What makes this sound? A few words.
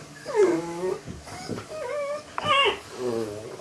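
dog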